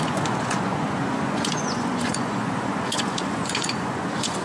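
Trikke three-wheeled carving scooter rolling over asphalt, heard as a quiet steady rolling hiss with scattered light clicks and rattles.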